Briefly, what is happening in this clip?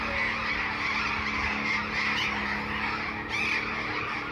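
A large flock of burrowing parrots perched on power lines, keeping up a continuous chorus of harsh, screeching calls.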